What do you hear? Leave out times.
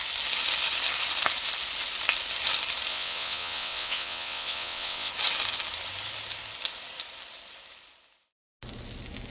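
Besan-coated green chilli rings sizzling in a non-stick frying pan while a wooden spatula stirs them: a steady hiss with small crackles.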